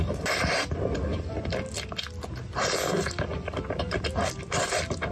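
Close-up slurping of thick Xinjiang fried rice noodles coated in chili sauce, two long slurps about half a second in and about two and a half seconds in, with wet chewing and lip smacks between them.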